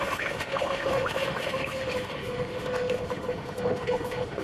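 Water poured in a steady stream into a stainless steel stockpot, splashing into the shallow water already in the pot, with a faint steady tone under the splashing.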